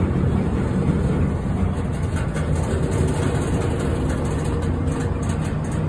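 Freight train of double-stack container well cars rolling past close by, a steady low rumble of wheels on rail with a faint steady tone joining about halfway through.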